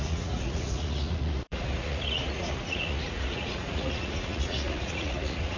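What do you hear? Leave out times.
Birds chirping, many short scattered calls, over a steady low outdoor rumble.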